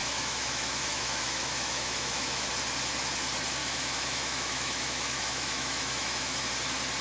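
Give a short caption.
Large sawmill band saw running steadily as its blade rips lengthwise through a teak log: a loud, continuous machine drone with a steady low hum.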